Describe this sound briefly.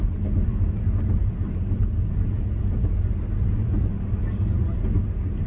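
Steady low rumble of road and engine noise heard inside a moving car's cabin.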